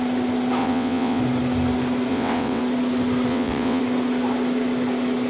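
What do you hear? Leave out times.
Induction cooktop humming steadily as it heats a kadai of oil, with faint sizzling and a few soft plops as pakoras are lowered into the oil one at a time.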